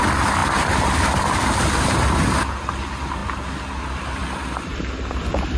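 Car driving along a wet road, its engine rumbling under the rush of tyres on the wet surface. About two and a half seconds in it cuts off abruptly to a quieter, steady outdoor hiss.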